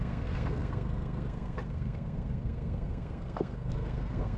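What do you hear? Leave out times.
A boat's engine runs steadily throughout, with many short knocks and thumps over it from fish and gear being handled on the deck.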